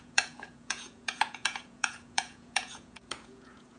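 Metal spoon clinking against a white ceramic bowl as egg-yolk batter is scraped out into yogurt and stirred: a run of sharp, irregular clicks, roughly two or three a second.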